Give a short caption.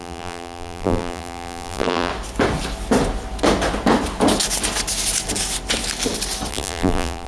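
Irregular knocks and bumps of things being handled and moved.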